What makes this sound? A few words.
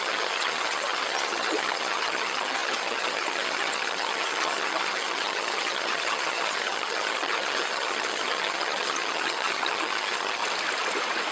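stream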